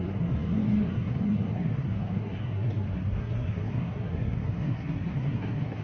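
Steady low rumble with a fainter hiss, like a running vehicle or machine, with no distinct knocks or changes.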